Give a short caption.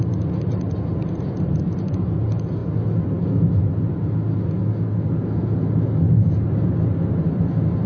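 Steady drone of a car driving at highway speed, engine and tyre noise heard from inside the cabin.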